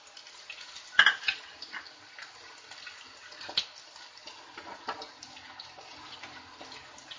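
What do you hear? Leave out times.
Chopped garlic sizzling in hot oil in an aluminium pan.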